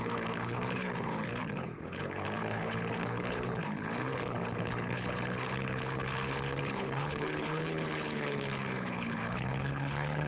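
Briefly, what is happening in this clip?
A 50cc pit bike engine heard close up from on board, running at high revs.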